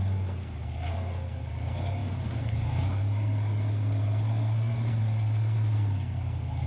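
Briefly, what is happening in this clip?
Engine of a Toyota FJ40 rock-crawler buggy running at low revs under load as it crawls over rocks.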